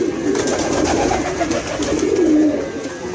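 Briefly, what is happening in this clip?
Many fancy domestic pigeons cooing together, overlapping low warbling coos.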